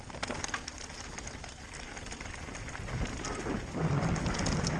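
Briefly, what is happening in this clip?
Mountain bike descending a loose rocky trail: tyres crunching and rattling over stones and the bike clattering, with wind rumble on the helmet-camera microphone.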